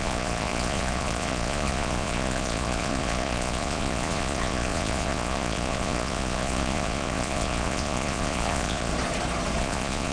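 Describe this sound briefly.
Aquarium water bubbling and trickling steadily, over a low steady hum.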